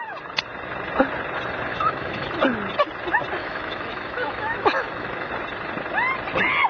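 A Suzuki 4x4's engine running steadily as it keeps driving off-road with grip. Short high sounds that slide up and down in pitch come over it about half a dozen times.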